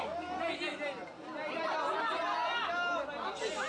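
Several people talking over one another at once: indistinct crowd chatter with no single voice clear.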